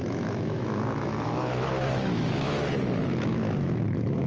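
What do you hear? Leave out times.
Several small dirt-bike engines revving and accelerating, their pitch climbing and dropping again and again as the bikes race. Voices are mixed in.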